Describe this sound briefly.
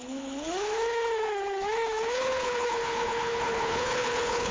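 Armattan F1-4B racing quadcopter's Cobra 2204 2300kv brushless motors spinning up for takeoff.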